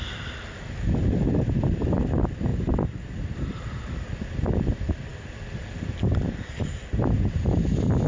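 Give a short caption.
Wind buffeting a phone's microphone.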